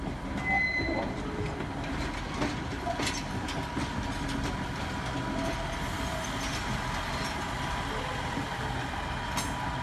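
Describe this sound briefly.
A two-car 620/720 class diesel rail motor set rolling slowly past, its engine and wheel rumble growing steadily louder as it draws near.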